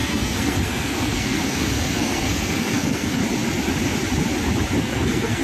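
Wind buffeting the microphone over the steady rush of surf breaking on the beach.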